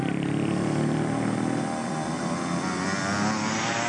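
Small motor scooters climbing a steep hairpin under load, their engines running hard. A wavering higher whine joins in during the second half as one scooter comes up close.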